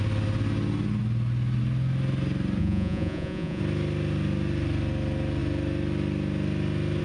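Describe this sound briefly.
2004 Jeep Grand Cherokee's 4.7-litre V8 running through a Flowmaster 70 Series muffler, heard at the tailpipe.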